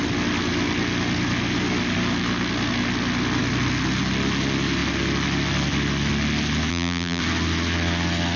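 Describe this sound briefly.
Embraer EMB-720D Minuano (Piper PA-32 Cherokee Six) taxiing on grass, heard from outside: a steady drone of its six-cylinder piston engine and propeller.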